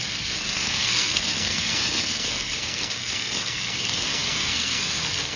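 WowWee CHiP robot dog driving across a hardwood floor: a steady whirring hiss from its wheel motors and wheels rolling on the wood.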